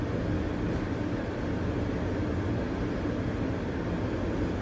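Steady low rumble and hum inside the cabin of a TTC Bombardier Flexity Outlook low-floor streetcar, the car's running noise with its ventilation blowing.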